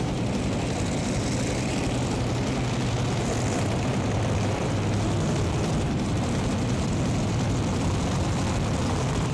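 Unlimited Modified pulling tractor running its engines at full throttle down the track during a pull, heard as a loud, steady, continuous engine noise.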